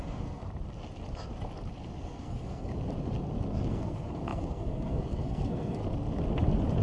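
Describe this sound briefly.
Mountain bike descending a dry dirt trail at speed: tyres rumbling over the ground and wind rushing over the camera microphone, with brief clicks and knocks from the bike over bumps.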